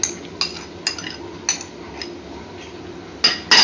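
A spoon clinking and tapping against a bowl and a stainless steel saucepan as peeled tomato is scraped out into the pan. A run of light clicks comes first, then two louder knocks near the end.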